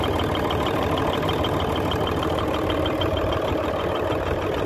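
Hino J08C inline six-cylinder diesel truck engine running steadily, with a rapid, evenly spaced ticking over the engine note.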